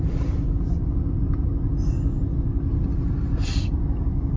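Steady low hum of a vehicle cab with the engine running, with two short rustling hisses and a brief high beep about two seconds in.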